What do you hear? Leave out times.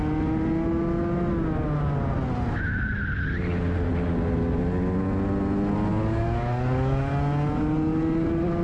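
Rotax 125cc two-stroke kart engine at racing speed, its revs climbing and falling several times as the kart accelerates along the straights and lifts off into the corners. A few short, high squeals cut in.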